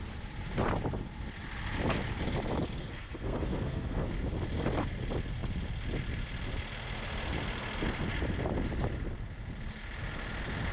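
Strong storm wind buffeting the microphone in gusts: a heavy low rumble with rushing noise that surges irregularly.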